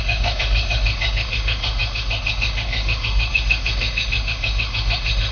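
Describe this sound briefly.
Ford Transit Mk5 diesel engine idling steadily, with a fast, even clatter.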